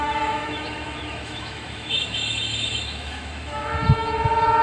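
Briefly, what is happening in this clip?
Locomotive air horn of an approaching train sounding long blasts, a chord of several steady tones.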